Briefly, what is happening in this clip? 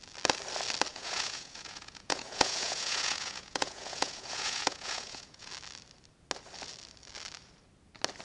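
Aerial fireworks display: sharp shell bursts and long stretches of crackling from crackle-effect stars.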